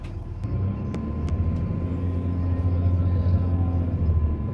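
Cabin of a series 2900 electric commuter train: a low, steady motor hum swells and grows louder as the train pulls away from a halt, with a few light clicks in the first two seconds.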